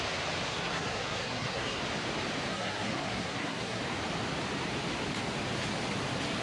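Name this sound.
waterfall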